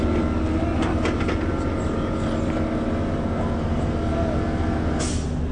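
A steady, low engine drone with a constant hum, and a brief hiss about five seconds in.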